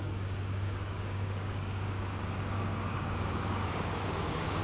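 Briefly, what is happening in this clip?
Road traffic with a steady low engine hum.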